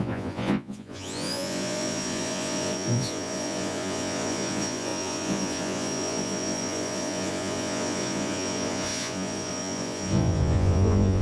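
A few knocks, then an electric appliance motor is switched on about a second in, whining up to speed within half a second and running steadily with a high whistle over a loud rushing of air. Near the end the lower part of the whine stops and a deeper rumble takes over.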